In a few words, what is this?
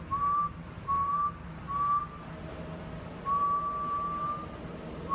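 whistling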